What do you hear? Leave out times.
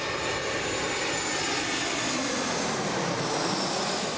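Twin-engine jet airliner on final approach passing low overhead.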